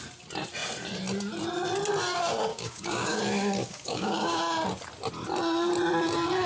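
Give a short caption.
Young Large White × Landrace cross piglets calling in a pen, a string of short pitched grunts and squeals one after another.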